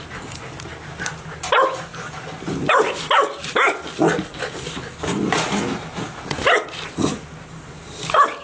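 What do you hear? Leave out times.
Golden retriever puppies barking and yipping in play.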